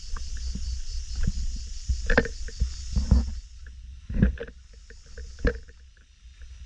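Wind rumbling on the microphone, with a few sharp knocks or crunches; the rumble eases off about halfway through.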